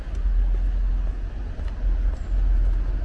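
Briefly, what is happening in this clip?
Continuous low rumble of city road traffic.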